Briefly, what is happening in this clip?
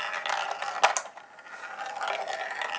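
A marble rolling along the 3D-printed plastic track of a marble run, a ringing rolling rumble that comes in stretches.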